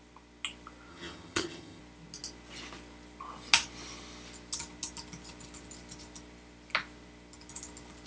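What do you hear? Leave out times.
Typing on a computer keyboard.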